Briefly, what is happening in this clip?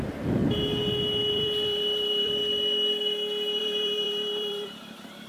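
Motorcycle running with wind noise.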